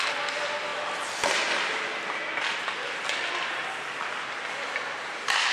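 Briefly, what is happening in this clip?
Ice hockey practice on a rink: skate blades scraping and hissing on the ice in repeated swells.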